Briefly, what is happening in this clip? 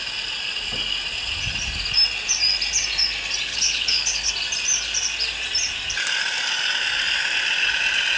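Hornby OO gauge Class 50 model locomotive's Howes DCC sound chip playing an English Electric diesel engine sound through its small onboard speaker, steady and tinny, swelling and fading as the train passes.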